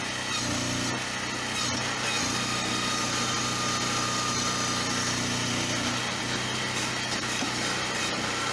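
Small engine of a homemade backhoe running steadily while the arm and bucket are worked, its sound shifting a few times as the hydraulics take load.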